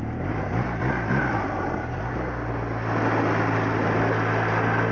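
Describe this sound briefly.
1100 Turbo snowmobile engine running under a rider, its pitch rising and falling a few times with the throttle.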